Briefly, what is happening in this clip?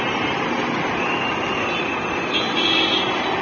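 Dense city street traffic of buses, auto-rickshaws and motorcycles running past at a steady level.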